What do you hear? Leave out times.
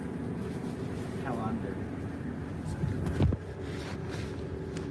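Steady low hum of a standing passenger train carriage, its underfloor machinery or ventilation running. Knocks and scrapes come from a phone and tripod being handled.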